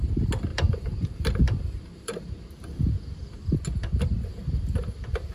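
Irregular sharp clicks and light knocks of hands handling a tractor's spin-on diesel fuel filter and its metal filter head, over low rumbling handling noise.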